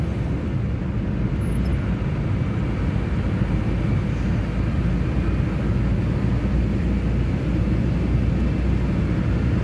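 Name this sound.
car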